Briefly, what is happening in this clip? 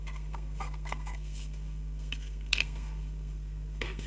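Pieces of a wooden 3D puzzle being handled and fitted together: scattered light clicks and taps at irregular intervals.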